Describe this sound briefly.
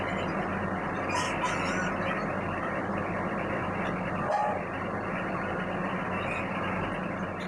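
Steady rushing background noise.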